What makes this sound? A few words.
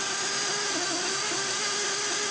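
machinery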